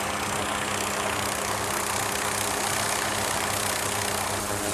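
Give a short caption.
MQ-8B Fire Scout unmanned helicopter's turboshaft engine and rotor running at flight power, a steady engine drone with a few level low tones over a broad rush of rotor wash and wind.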